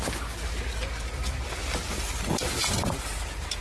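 A metal snake hook knocking and scraping among loose stones while digging out a cobra, with a few faint clicks near the start and a cluster of sharp knocks and clinks about two and a half seconds in.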